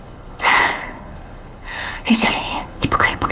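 A person whispering in breathy bursts, with a brief voiced sound about halfway through and a run of quick soft clicks near the end.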